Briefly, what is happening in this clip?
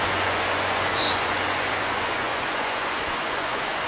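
River water pouring over a low weir and running through shallow rapids, a steady rush of falling water. A bird gives four short high chirps.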